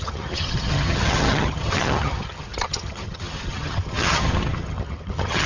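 Wind buffeting the microphone in repeated gusts, over a low rumble, with a brief run of clicks about two and a half seconds in.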